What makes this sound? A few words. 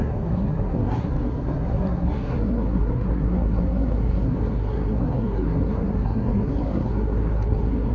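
boat engine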